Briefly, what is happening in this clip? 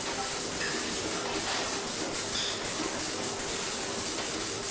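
Workshop machinery running steadily, a dense, even noise with a constant hum.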